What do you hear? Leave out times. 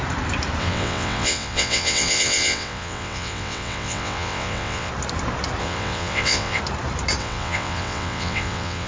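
Starch water being poured from a bowl through a fine-mesh stainless steel strainer into a steel pot, straining it off the gluten: a steady pouring trickle.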